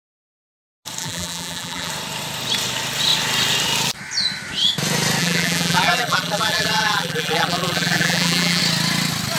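Silence for about the first second, then a motorcycle engine running as the bike rides off down a rough road. About four seconds in the sound cuts to a steady engine hum of motorcycles on a street, with people's voices over it.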